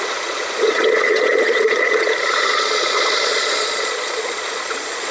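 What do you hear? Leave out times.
Scuba diver breathing through a regulator underwater.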